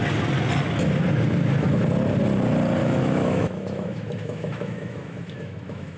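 Motorcycle engine running, loud and dense for about four seconds, then the noise drops off suddenly to quieter street traffic.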